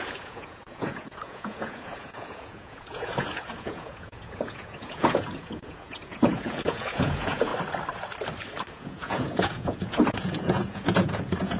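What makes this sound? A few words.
boat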